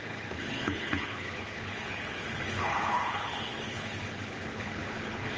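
Steady din of busy street traffic, with a short vehicle horn about three seconds in and a couple of light knocks about a second in.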